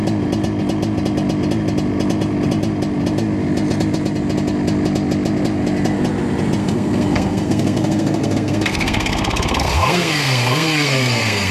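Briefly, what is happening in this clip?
Two-stroke racing kart engine idling steadily.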